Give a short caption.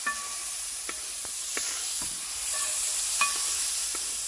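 A long wooden spatula stirring thick sambar in a large metal pot. It scrapes and knocks against the pot's side at irregular intervals, and each knock makes the metal ring briefly. A steady hiss runs underneath.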